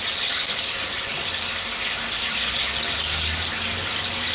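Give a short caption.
Steady trickling and splashing of water, typical of an aquarium filter returning water to the tank.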